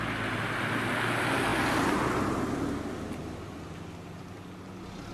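Small Ford hatchback driving past close by: engine and tyre noise swell to a peak about one and a half seconds in, then fade as it moves away.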